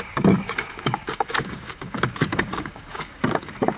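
Freshly caught archerfish flapping and slapping against each other and the boat floor, with the fish being handled: an irregular run of wet pats and knocks, a few with a duller thud.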